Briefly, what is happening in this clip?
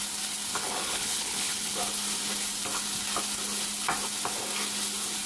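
Finely chopped onions sizzling steadily in vegetable oil in a nonstick pan as they fry toward brown, stirred with a wooden spoon that clicks and scrapes against the pan now and then.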